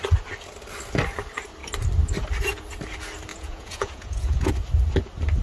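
Stainless steel vent cap clinking and scraping against the foil duct and wall wrap as gloved hands press it into place: scattered sharp clicks, the loudest about five seconds in, over a low rumble.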